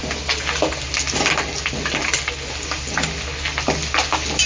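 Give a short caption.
Steel utensils clinking and knocking: a spoon against a steel mixer jar of ground masala paste, in scattered taps.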